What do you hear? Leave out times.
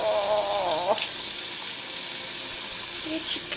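Kitchen sink faucet running steadily, water splashing into the basin as a baby monkey is rinsed under it.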